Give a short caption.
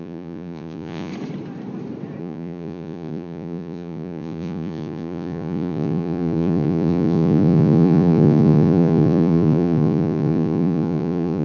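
Airbus A340-600 jet noise heard inside the cabin during the landing rollout.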